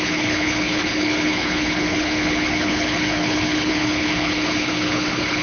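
Microwave oven running: a steady hum with one strong low tone and a fainter high tone over an even whir of fan noise.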